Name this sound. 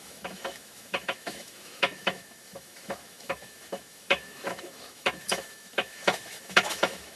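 bolt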